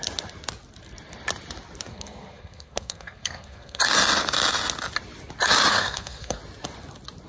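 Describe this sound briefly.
Ferrocerium rod scraped with a knife, a soft rod: repeated short rasping strikes throwing sparks to light a fire-starter cube.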